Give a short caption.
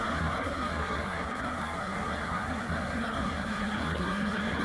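Motorcycle engine running at a steady cruising speed, a constant engine note over a low rumble, with wind and road noise.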